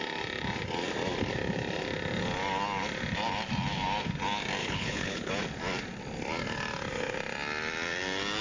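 Gas-powered two-stroke engine of a 1/5-scale Primal RC monster truck revving up and down as the truck drives, its pitch rising and falling repeatedly.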